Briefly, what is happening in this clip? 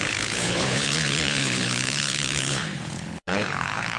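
Motocross dirt bike engines revving up and down as the bikes accelerate, shift and back off around the track, with three short sudden gaps.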